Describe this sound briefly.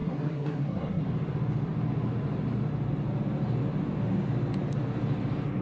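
Air-cooled Suzuki engine of a Segale race bike idling steadily.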